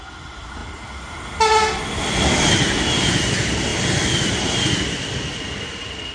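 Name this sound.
passenger train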